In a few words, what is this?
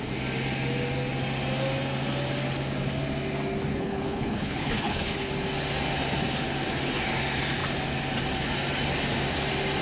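car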